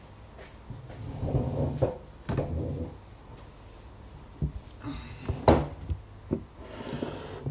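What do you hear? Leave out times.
Chair scraping across a tiled floor as it is pulled out.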